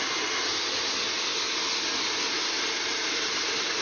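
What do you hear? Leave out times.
Blow dryer running steadily, blowing air through a freshly bathed dog's wet long coat.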